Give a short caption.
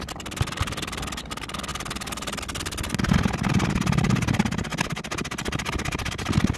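Hand ratchet with a 10 mm socket clicking rapidly as the bolts that hold an airbag module are driven in.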